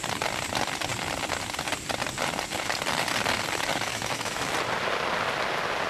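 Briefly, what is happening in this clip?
Heavy rain falling.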